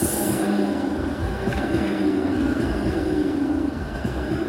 Sound effects > Vehicles
A tram passing by from distance on Insinöörinkatu 23 road, Hervanta aera. Recorded in November's afternoon with iphone 15 pro max. Road is wet.
rain, tampere, tram